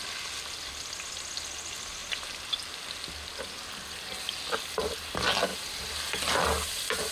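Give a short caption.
Oil and spices sizzling in a clay pot as ingredients are added and stirred, with the ladle knocking and scraping against the pot in a run of sharp clicks.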